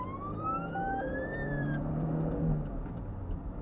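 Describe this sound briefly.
Fire engine siren wailing.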